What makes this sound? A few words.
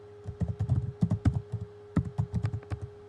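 keyboard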